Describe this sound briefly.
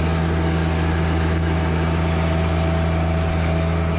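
Compact John Deere tractor's diesel engine running steadily at an even speed as the tractor drives along.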